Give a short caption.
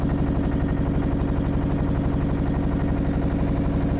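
Motorboat engine running steadily at a constant speed, an even pulsing hum that does not change throughout.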